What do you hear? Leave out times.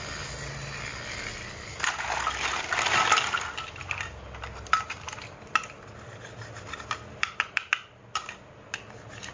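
Hard plastic toys handled over a heap of other plastic toys: rubbing and scraping, with spells of quick clicks and clacks as the pieces knock together.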